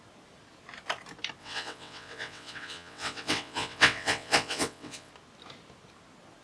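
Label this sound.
screwdriver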